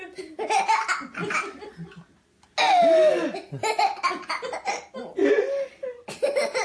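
A young child laughing hard in repeated high-pitched bursts, with a short break about a third of the way in.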